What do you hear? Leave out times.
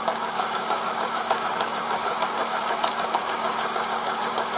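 Motorized treadmill running steadily at walking pace: a motor hum with regular footfalls on the belt.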